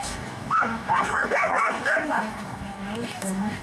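A dog barking excitedly in a quick string of high yips for about a second and a half, starting about a second in.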